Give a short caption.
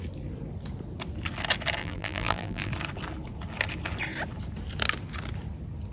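A dog crunching and chewing dry kibble from a plastic bowl, with irregular crunches and clicks of the pellets.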